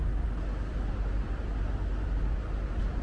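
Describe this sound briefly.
Steady low rumble of city road traffic, growing gradually louder.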